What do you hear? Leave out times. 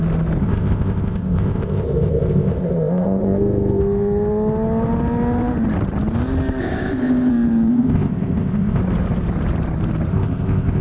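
2014 Kawasaki ZX-10R's inline-four engine on track.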